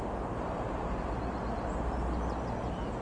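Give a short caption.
Distant steady rumble of a Ryanair Boeing 737-800's two CFM56 jet engines as the airliner passes high overhead, with faint bird chirps above it.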